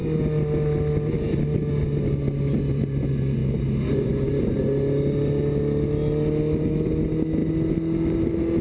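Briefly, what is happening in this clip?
BMW 2002's four-cylinder engine pulling hard, heard from inside the race car's cabin.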